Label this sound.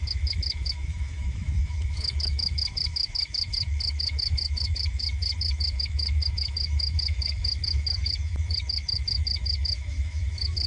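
insects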